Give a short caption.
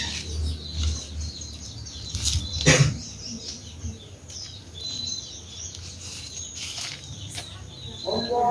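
Tissue paper wrapping crinkling and rustling in scattered bursts as it is pulled away from a potted plant.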